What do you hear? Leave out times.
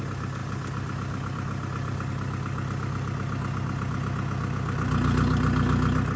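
Tractor engine running steadily.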